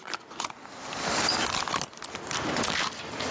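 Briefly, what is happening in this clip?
Handling noise from a clip-on microphone being unclipped and passed from hand to hand.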